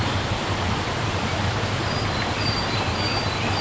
Grigno TN, Italia - Biotopo di Fontanazzo
suoni dall'area protetta dell'ansa del fiume
Grigno TN, Italy